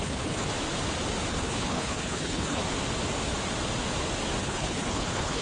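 Waterfall pouring down a rock face: a steady, unchanging rush of falling water.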